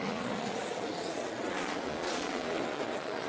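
NASCAR Cup stock car's V8 engine running at speed around the oval, a steady drone on the broadcast track audio.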